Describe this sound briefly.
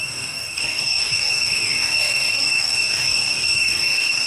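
Steady, high-pitched insect drone running without a break.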